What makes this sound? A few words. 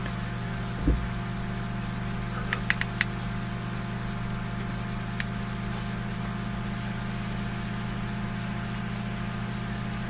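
hum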